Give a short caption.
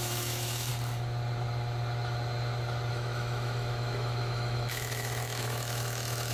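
Large wood jointer-planer running with a steady hum while a wooden beam is fed across its cutterhead in about five passes, each pass adding a loud cutting noise that stops as the board clears.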